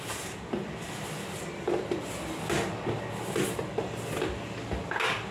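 A string of light knocks and clicks from kitchen containers and lids being picked up and set down on a counter, with room hum underneath.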